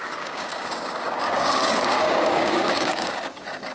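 Radio-controlled Funtana aerobatic model airplane rolling out along an asphalt runway after landing, its motor at low power and its wheels and gear rattling on the surface. The rattly noise grows louder as the plane comes near, then drops off near the end.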